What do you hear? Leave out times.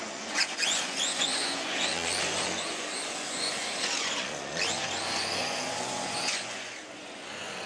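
1/5-scale radio-controlled buggy driving on asphalt, its motor revving up and down repeatedly, with voices over it.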